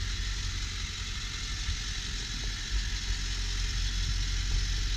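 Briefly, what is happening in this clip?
Ford 7.3L Power Stroke turbo-diesel V8 idling steadily.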